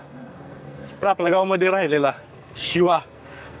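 A man speaking in short phrases, with a steady background hiss outdoors in the pauses.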